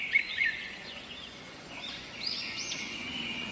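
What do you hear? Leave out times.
Birds calling outdoors.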